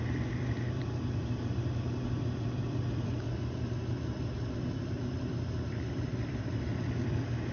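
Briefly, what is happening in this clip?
York gas furnace running steadily with its burners firing: a constant low hum of motors and flame.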